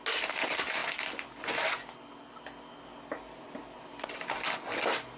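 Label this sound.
plastic bag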